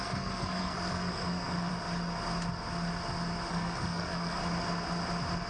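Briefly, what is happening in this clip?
Airliner cabin noise while taxiing: the steady hum of the jet engines, with several steady tones over it, heard from inside the cabin.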